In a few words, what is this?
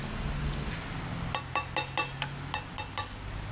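hammer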